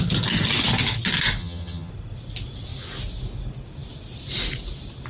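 Small clicks and taps of painting supplies being handled on the desk, a quick flurry in the first second and a half, then faint with a soft tap or two.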